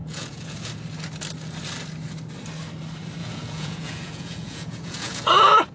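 Crackly rustling of a paper napkin and the small sounds of eating, over a steady low hum. About five and a half seconds in comes a brief, loud, pitched vocal sound, an appreciative "mmm" of someone enjoying food.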